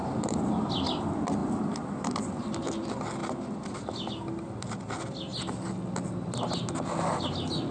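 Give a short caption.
Steel washers and nuts clicking lightly as a hand sets them down and slides them around on cardboard, in scattered single clicks. A small bird chirps repeatedly in the background.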